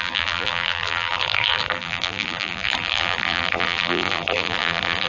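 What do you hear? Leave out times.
Egg-coated tilapia fillets sizzling in hot oil in a frying pan, with frequent sharp crackles and spatters as more pieces are laid in.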